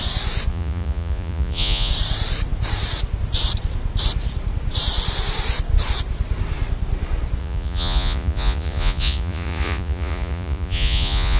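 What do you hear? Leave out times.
Aerosol spray paint cans hissing in repeated bursts.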